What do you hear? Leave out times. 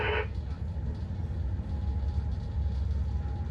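Newag Dragon electric locomotive running with a steady low rumble.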